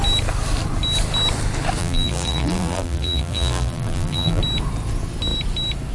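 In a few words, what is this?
drone controller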